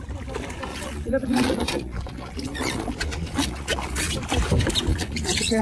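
A kingfish splashing and thrashing in the water at the boat's side as it is gaffed, with irregular knocks and one louder thump near the end, over a steady low rumble.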